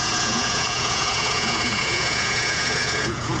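Wood lathe spinning a baseball bat blank while a turning tool cuts into it: a steady cutting noise over the lathe motor's hum. The cutting noise drops off about three seconds in.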